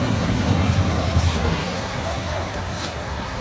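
Steady rain noise with a low hum underneath that fades about two seconds in.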